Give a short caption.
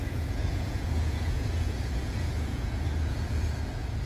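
Mixed freight train cars, including covered hoppers, boxcars and steel coil cars, rolling past at speed.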